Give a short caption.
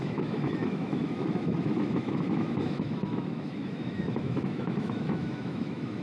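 Fireworks going off: a steady crackle of many small pops.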